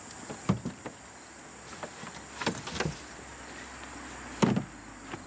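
Bags and gear being shifted in an open car trunk: about half a dozen knocks and thumps, the loudest about half a second in and near the end, over a steady high chirring of crickets.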